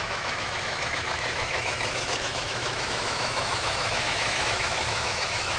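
Two battery-powered LEGO trains, the yellow 60197 passenger train and the white high-speed 60051, running around plastic track: a steady whir of their small electric motors and the rattle of plastic wheels over the track.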